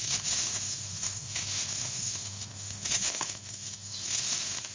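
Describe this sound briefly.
Hands crumbling soaked slabs of charcoal ash in a basin of water: wet crunching and sloshing, with an irregular run of crackles and splashes.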